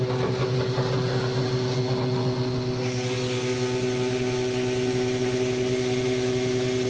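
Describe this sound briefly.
An engine running steadily at a constant speed, a low, even hum.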